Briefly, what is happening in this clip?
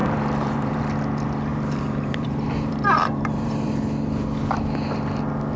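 Electric trolling motor on a bass boat humming steadily.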